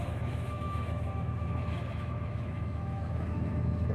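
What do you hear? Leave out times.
Steady low engine hum with no rise or fall, with a faint wavering thin tone around it.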